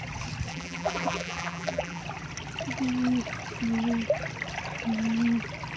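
Shallow muddy water trickling and sloshing around hands groping and digging in it for fish. Three short, low, steady-pitched calls sound in the background, starting about two and a half seconds in.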